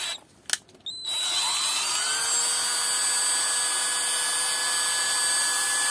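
Parkside PBSA 12 12 V cordless drill running with no load: after a brief noise and a click, the motor spins up over about a second and holds a steady, a bit loud whine for about five seconds before stopping at the end.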